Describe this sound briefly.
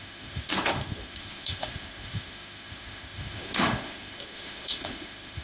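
Spring-loaded desoldering pump (solder sucker) firing as it sucks molten solder off the board's joints.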